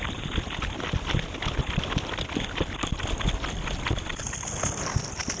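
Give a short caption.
Surfski being paddled at sea: a steady rush of water along the hull with many small, irregular splashes and knocks as the paddle blades dip in on alternate sides and water slaps the bow.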